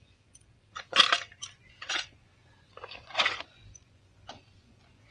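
Green banana leaf being cut and handled: a few short, crisp crunching rustles about a second apart, the first the loudest.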